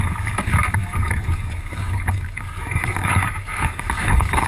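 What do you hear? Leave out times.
Knocks, bumps and rubbing on a canoe's hull as the canoe is turned over and moved, heard through a camera fixed to the hull, over a low rumble of handling noise.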